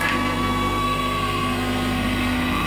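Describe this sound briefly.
Steady whirring hum of a hot-air rework gun and bench equipment running while the solder under a new USB-C connector is reflowed.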